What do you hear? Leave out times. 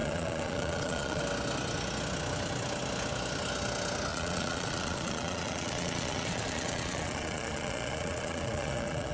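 John Deere 5405 tractor's diesel engine running steadily as the tractor pulls a cultivator through wet paddy mud, with a steady whine over the engine.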